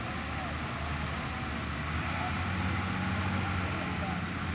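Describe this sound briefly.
Tractor engine running steadily at low speed, with a deep, even hum and people talking in the background.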